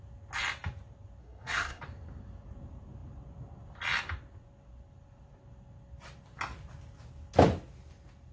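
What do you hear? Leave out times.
Scattered clicks and knocks of small parts and hand tools being handled on a workbench as a fuel tank's fitting and washer are refitted.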